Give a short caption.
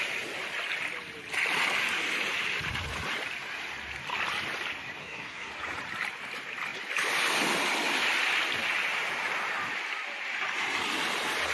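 Surf washing onto a sandy beach.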